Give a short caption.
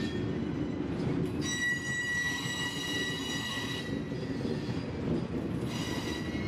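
Norfolk Southern work train rolling past.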